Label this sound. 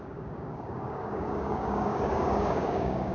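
car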